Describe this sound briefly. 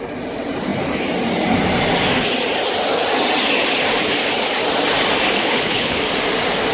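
Passenger coaches hauled by an EP07 electric locomotive running past along the platform, with a steady rumble and clatter of wheels on the rails.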